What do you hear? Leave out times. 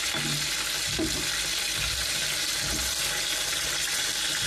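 Pieces of Indian halibut sizzling as they fry in oil in a metal kadai, with a metal spatula scraping and knocking against the pan as the fish is turned.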